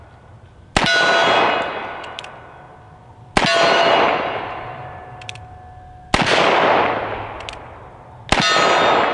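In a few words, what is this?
revolver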